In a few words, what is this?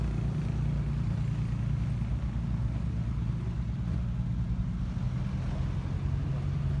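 truck engine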